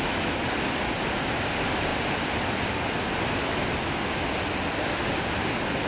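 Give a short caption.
Whitewater rapids and a ledge waterfall rushing: a loud, steady, even noise of falling and churning river water.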